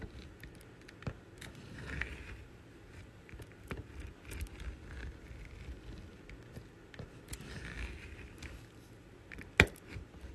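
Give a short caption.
Diamond-painting drill pen picking up round drills and tapping them onto the sticky canvas: light scattered clicks and soft scraping, with a few sharper clicks.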